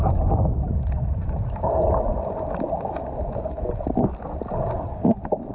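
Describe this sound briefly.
Muffled underwater water noise heard through a submerged camera's housing: steady sloshing and gurgling water with scattered faint clicks.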